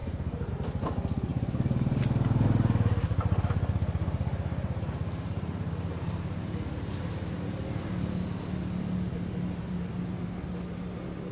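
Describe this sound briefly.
A small engine running, with a rapid firing rhythm.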